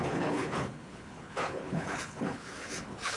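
A few light knocks and scuffs, about a second apart, of shoes being nudged on a stone floor as a cat pushes and rubs against them.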